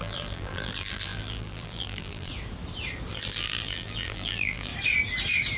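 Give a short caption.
Small birds chirping in the background.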